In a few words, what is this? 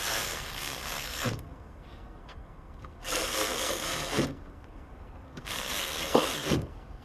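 electric ratchet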